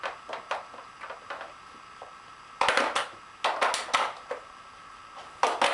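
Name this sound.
dog puzzle toy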